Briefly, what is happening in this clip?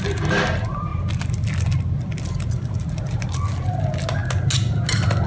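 Kitchen utensils and dishes clinking and knocking while salad is being prepared.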